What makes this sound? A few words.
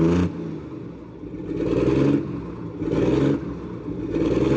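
truck engine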